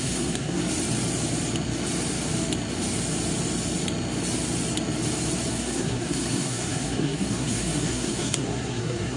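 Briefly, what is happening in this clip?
Airbrush hissing in short, repeated trigger bursts as it sprays red paint onto a small plastic model part, over a steady machine hum.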